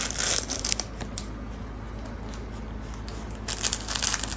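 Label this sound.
plush toy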